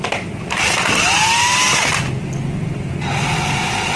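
Cordless drill/driver being trigger-tested: a couple of sharp clicks, then the motor spins up with a rising whine, runs for about a second and a half and stops. About a second later it starts again, running more quietly.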